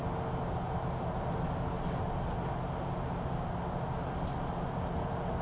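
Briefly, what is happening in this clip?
MAN NG 313 articulated city bus's diesel engine running steadily, a low rumble with a faint steady whine over it.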